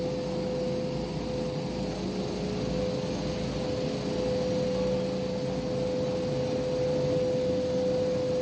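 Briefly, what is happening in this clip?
Motorised rotary-brush carpet-washing machine running steadily, a constant motor whine over a rumbling scrub.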